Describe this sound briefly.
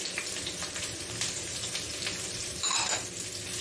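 Chopped onions with garlic and green chillies sizzling in hot oil in a metal kadhai, stirred with a perforated metal spatula that scrapes and clinks against the pan now and then.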